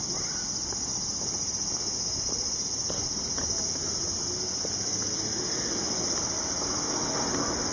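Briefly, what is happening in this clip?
A chorus of cicadas buzzing steadily, a high-pitched drone.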